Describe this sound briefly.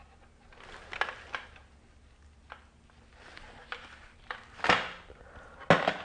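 Strong adhesive tape being pulled and peeled from its white paper backing as it is wrapped around a rubber tube plug, giving crackling, rustling noises in bursts.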